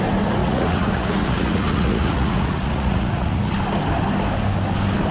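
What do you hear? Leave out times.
Shallow seawater lapping and sloshing at the beach, with wind on the microphone and a steady low hum underneath.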